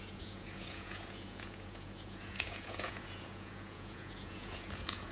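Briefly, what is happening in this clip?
Silicone spatula folding blueberries into thick muffin batter in a glass bowl: faint soft squishing and scraping, with a few light clicks against the glass.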